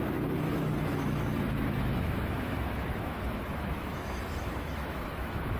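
Third-rail electric multiple unit in Network SouthEast livery running in, its nose-suspended traction motors giving a low hum that fades away about halfway through, leaving a steady rumble.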